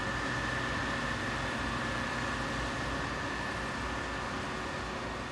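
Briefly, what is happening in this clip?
Combine harvester running while it cuts wheat.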